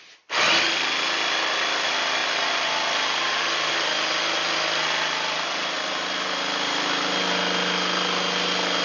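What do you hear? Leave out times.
Corded Craftsman jigsaw with a coarse wood-cutting blade sawing through half-inch cement board.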